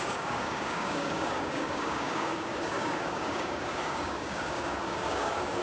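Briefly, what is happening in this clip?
CN freight train of tank cars and covered hoppers rolling past: steady rumble and clatter of steel wheels over the rails.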